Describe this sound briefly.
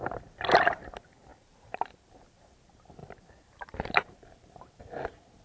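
Muffled underwater water movement picked up by an action camera: gurgling and sloshing with irregular knocks and rubbing against the camera.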